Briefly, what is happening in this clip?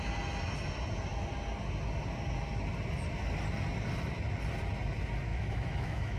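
Airbus A350's twin Rolls-Royce Trent XWB turbofans at takeoff thrust: loud, steady jet noise through the takeoff roll and lift-off.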